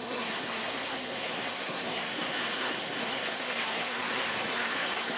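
Handheld gas torch burning with a steady hissing roar, its flame playing on the tip of a gas water heater thermocouple to heat it.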